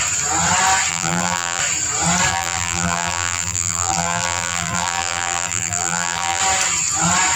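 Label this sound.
animal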